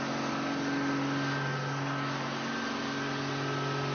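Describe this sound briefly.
Chevy 4.1 litre inline-six engine running steadily at about 2150 RPM on wood gas from a gasifier, driving an alternator.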